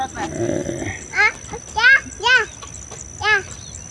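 A small child's wordless vocal calls: four short rising-and-falling cries spread over a couple of seconds, after a low murmur near the start.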